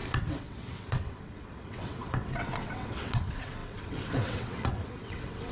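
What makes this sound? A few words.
butcher's knife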